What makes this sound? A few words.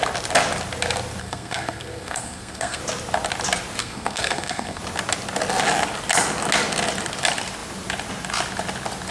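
motorcycle parts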